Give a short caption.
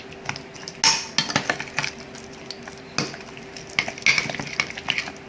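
Metal spoon clinking and scraping against a ceramic baking dish while chicken pieces are mixed into a thick yogurt marinade.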